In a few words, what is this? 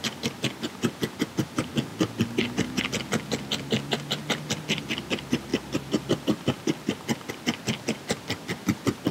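felting needle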